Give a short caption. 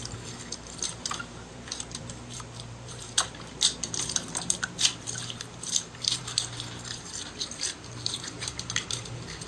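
Glittery slime being pressed and kneaded by hand on a tabletop: irregular sticky clicks and small pops, over a low steady hum.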